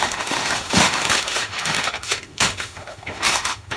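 Crinkling and rustling of paper confetti and small plastic bags as hands rummage inside a cardboard Loot Llama box, with sharper crackles about one second and two and a half seconds in.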